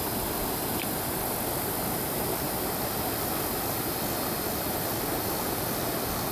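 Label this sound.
waterfall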